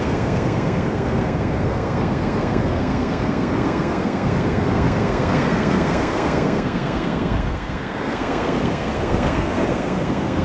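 Loud whitewater rapids rushing and churning around a kayak running a big wave train, steady throughout, with water and wind buffeting the wet camera microphone.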